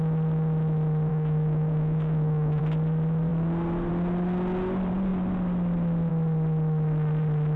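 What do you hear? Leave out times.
Acura RSX Type-S's 2.0-litre K20A2 four-cylinder engine running hard at high revs, heard loud inside the cabin over road and wind noise.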